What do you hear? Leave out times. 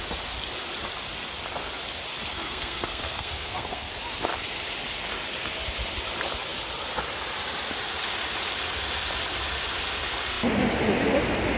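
Steady, even rushing outdoor noise with a few faint ticks.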